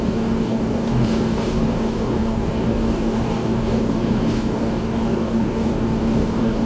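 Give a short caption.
A steady low hum fills a small room, with a few faint soft rustles and tears of a banana peel being pulled down.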